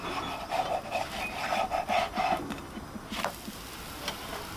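Plastic spatula scraping against a nonstick frying pan as it is worked under a zucchini pancake to flip it: a run of short scrapes, then one sharp clack about three seconds in.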